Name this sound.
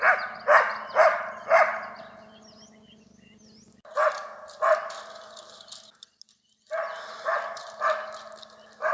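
dog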